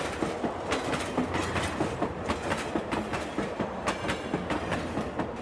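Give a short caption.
Train running on rails with a steady clickety-clack of wheels.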